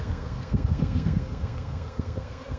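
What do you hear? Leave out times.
A swarm of honey bees buzzing around an open hive box: a steady hum, the bees stirred up by being worked. Several short low thumps break in.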